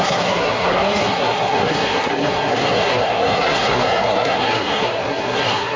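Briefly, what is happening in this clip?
Freight flat wagons loaded with long rails rolling past at speed.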